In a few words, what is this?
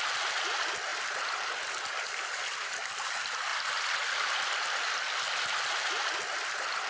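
stream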